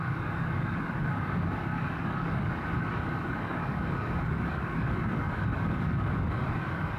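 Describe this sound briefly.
Motorcycle engine running under way.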